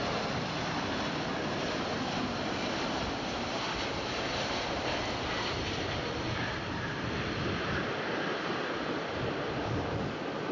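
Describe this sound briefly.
Boeing 767-300ER jet airliner's engines running as it lands and rolls out along the runway: a steady broad roar.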